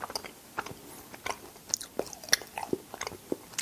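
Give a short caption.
Close-miked mouth sounds of a man eating cotton candy: many sharp, wet smacks and clicks of lips and tongue as the spun sugar melts in his mouth.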